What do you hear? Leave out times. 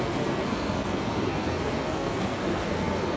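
A fast-flowing river rushing, a steady even noise of water with no break.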